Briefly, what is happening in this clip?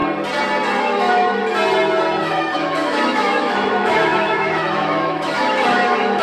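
A ring of ten church bells rung full-circle in rounds, heard close up in the bell chamber.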